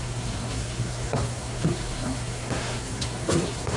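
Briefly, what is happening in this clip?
Tap water running steadily onto a plastic cutting board over a low steady hum, with scattered knocks of the knife and fish against the board.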